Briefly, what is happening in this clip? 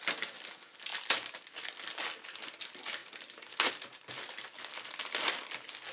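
Clear plastic bags around plastic model-kit sprues crinkling and rustling as they are handled, with several sharper crackles.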